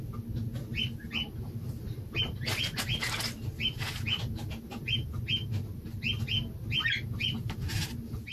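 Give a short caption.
A bird chirping over and over in short high notes.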